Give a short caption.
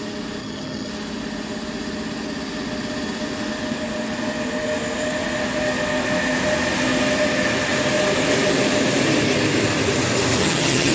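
Freight train wagons rolling past close by.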